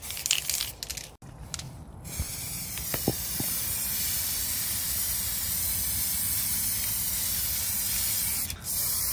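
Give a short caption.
Aerosol spray-paint can spraying.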